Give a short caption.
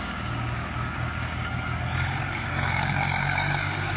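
Swaraj 744 FE tractor's three-cylinder diesel engine running under load as it tows a tractor stuck in mud out on a rope.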